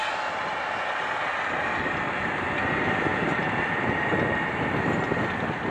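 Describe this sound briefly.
New Holland T8 tractor's diesel engine running under load while pulling a chain-hitched leveling drag through tilled soil, with a steady high whine over the engine noise that grows slowly louder.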